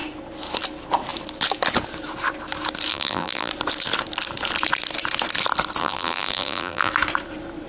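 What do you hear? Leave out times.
Plastic wrap being torn and peeled off a Mashems toy capsule.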